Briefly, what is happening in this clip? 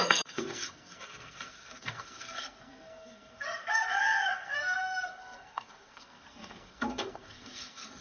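Chickens: roosters crowing and hens clucking, mixed with several sharp knocks.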